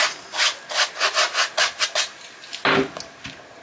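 Quick rubbing strokes on the surface of a painted canvas, about five a second for two seconds, followed by one louder knock a little before three seconds in.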